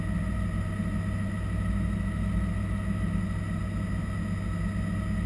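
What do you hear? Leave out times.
Cabin noise of a Bell 206 JetRanger helicopter in cruise: the Allison 250 turboshaft engine and main rotor making a steady, unbroken drone with a few steady whining tones above it.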